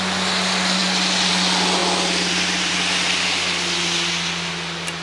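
Steady engine drone with a broad rushing noise, growing louder over the first two seconds and then slowly fading.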